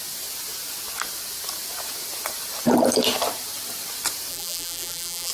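S-shaped twin-bubble airlock on a fermenting beer gurgling once, about three seconds in, as a burst of CO2 pushes through its water, with a few small plinks in between. This is the sign of active fermentation, with the yeast giving off plenty of CO2.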